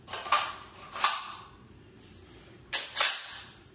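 The bolt of a Daniel Defense Delta 5 bolt-action rifle being worked by hand: sharp metallic clicks and clacks, one pair in the first second or so and another pair about three seconds in.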